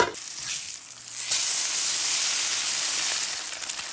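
A sharp knock just after the start. From about one and a half seconds in, a burger patty and an egg fry in a hot frying pan with a loud, even sizzle that eases a little near the end.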